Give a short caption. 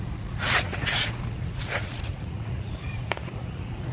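Steady low buzzing of bumblebees at garlic chive flowers, under a continuous high-pitched insect whine, with a few sharp clicks scattered through.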